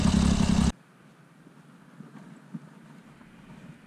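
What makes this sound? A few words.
motorcycle engine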